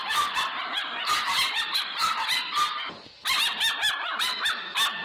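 Several five-week-old Alaskan Malamute puppies squabbling in rapid, overlapping high-pitched yaps, barks and whines, with a brief lull a little over three seconds in.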